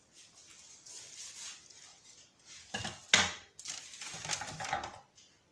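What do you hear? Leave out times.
Rustling and clatter of hands handling things on a kitchen counter.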